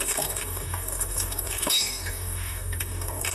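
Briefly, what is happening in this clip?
Scattered metallic clinks and taps of tools and fasteners on a tractor's hydraulic cylinder mounting as it is being unbolted.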